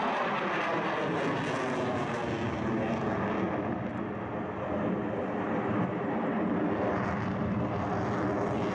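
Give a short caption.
A General Dynamics F-16 Fighting Falcon's single turbofan at high power, its afterburner lit as it climbs: a loud, continuous jet rush. Its tone swirls slowly up and down as the aircraft moves through its manoeuvres.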